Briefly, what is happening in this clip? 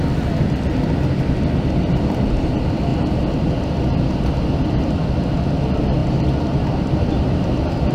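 Steady low rumble inside a West Coast Express commuter train coach as it rolls into a station and slows to a stop, with voices heard at times over it.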